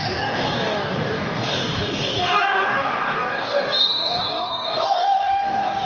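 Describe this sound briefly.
Basketball bouncing on a hardwood gym floor during play, with players' voices echoing in the large hall.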